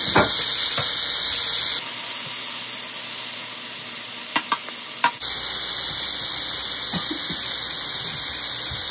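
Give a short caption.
Tap water running steadily onto broccoli in a plastic colander. After a short quieter break with a single knock, raw shrimp sizzle steadily in hot oil in an electric skillet, with scattered clicks as they are dropped in.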